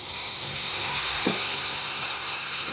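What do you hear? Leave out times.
Hot spiced oil sizzling in a saucepan.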